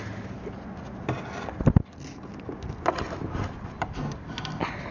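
Fingers rubbing and pressing a registration sticker onto a licence plate, with scattered small clicks and one louder knock about two seconds in.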